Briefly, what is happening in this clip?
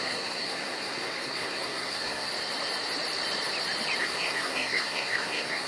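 Steady chorus of insects, crickets among them, with a very fast high pulsing trill over a constant buzz.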